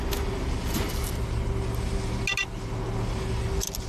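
A vehicle engine idling steadily, with two short clicks from a phone camera shutter, about two and a half and four seconds in.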